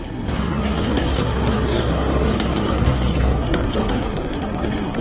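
Wind buffeting the handlebar-mounted microphone and road rumble from a moving scooter. The sound swells about half a second in as the scooter gets going, then stays steady.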